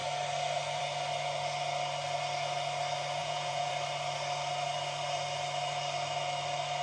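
Steady whirring hum of a small motor, constant throughout, with a low tone and a higher tone held unchanged.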